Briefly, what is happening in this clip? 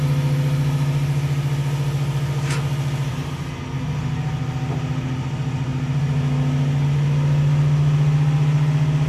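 2016 Doosan DX255LC tracked excavator's diesel engine running steadily while the boom and arm are worked hydraulically.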